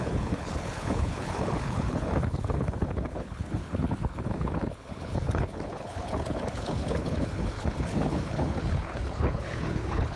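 Piston-engined propeller aircraft running, buried under heavy wind buffeting on the microphone, with a brief drop in level about four and a half seconds in.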